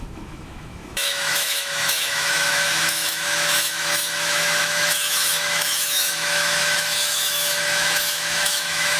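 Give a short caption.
Hand-tool work on concrete at a building site. It opens with a steady machine sound carrying a few held tones.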